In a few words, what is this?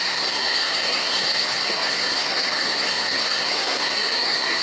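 insects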